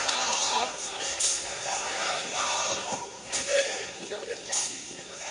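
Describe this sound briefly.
Men's voices talking and calling out over the crowd, with a few sharp smacks of a sepak takraw ball being kicked.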